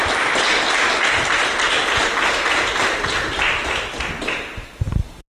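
Congregation applauding, the claps falling into a steady rhythm of about four a second and fading out about four seconds in. A low thump near the end, then the sound cuts off suddenly.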